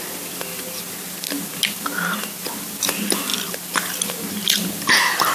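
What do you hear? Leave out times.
Close-miked chewing of soft chewing gum: a run of wet clicks and smacks as the mouth works the gum.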